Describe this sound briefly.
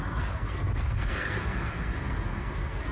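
Road and engine noise inside a moving car.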